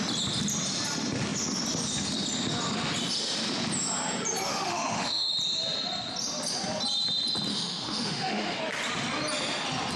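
Indoor basketball game echoing in a large hall: the ball bouncing on the court, sneakers squeaking in short high chirps, and players calling out.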